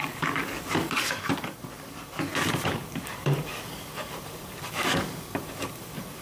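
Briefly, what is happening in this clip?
Pliers and fingers unwinding the coiled steel housing of a throttle cable: irregular small metallic clicks, scrapes and rubs as the wire coil is twisted and stretched off to shorten the housing.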